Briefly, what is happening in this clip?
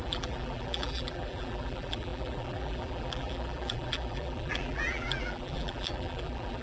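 Two domestic cats play-fighting, heard as scattered thumps and sharp clicks.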